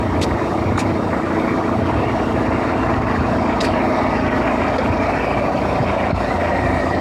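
An engine running steadily at low revs, a faint even hum. A few light clicks and one short thump about six seconds in.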